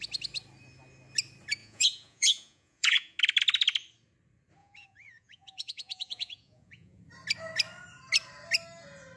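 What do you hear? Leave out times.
Caged kecial kombo (cucak kombo) singing: quick rattling trills and sharp high chips in a long run.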